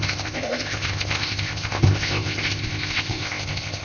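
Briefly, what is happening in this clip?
Hot oil sizzling as noodle-wrapped pork balls deep-fry in a wok.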